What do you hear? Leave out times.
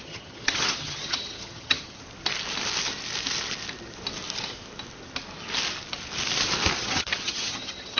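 Sawdust scooped by hand and pushed into a woven plastic sack: irregular rustling and sharp crackles of the sack and sawdust. Insects keep up a steady high drone throughout.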